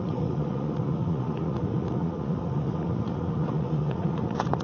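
Steady low machine hum inside a parked combine's cab, with a few faint clicks near the end.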